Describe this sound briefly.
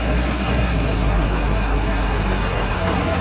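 Single-deck diesel bus engine running.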